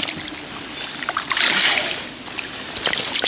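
Lake water splashing and dripping as the caught fish are handled for release, with a swell of splashing about one and a half seconds in and a quick run of small drips and clicks near the end.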